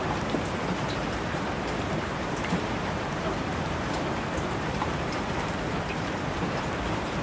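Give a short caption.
Heavy rain falling: a steady hiss with scattered sharp ticks of individual drops.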